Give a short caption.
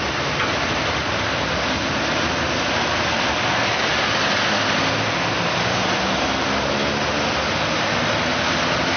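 Steady rushing rumble of a long BNSF coal train's cars rolling across a rail overpass, mixed with tyre noise on wet pavement, heard from inside a car.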